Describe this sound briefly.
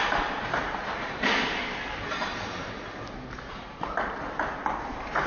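Table tennis ball clicking off the bats and the table in quick rallies, the strikes coming in fast runs with short pauses between points.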